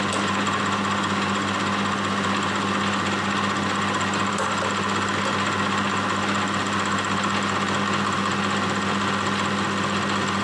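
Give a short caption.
Milling machine running at about 500 RPM with a tungsten carbide D-bit cutting into a hardened high-carbon file: a steady low motor hum under an even grinding hiss, with a couple of faint ticks.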